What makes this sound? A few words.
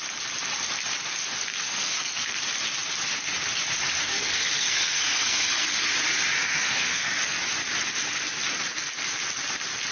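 rain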